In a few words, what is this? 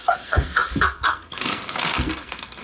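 laughter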